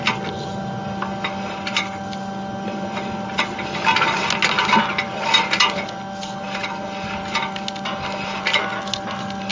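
Sewer inspection camera push cable being fed down a drain line: irregular clicks and knocks, with a cluster of rattling and scraping about four to six seconds in and a louder knock near the end, over a steady electrical hum.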